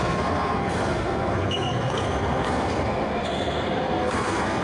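Badminton play in a large hall: a few sharp racket-on-shuttlecock hits, irregularly spaced, with short high squeaks of shoes on the court mat over a steady background of hall chatter.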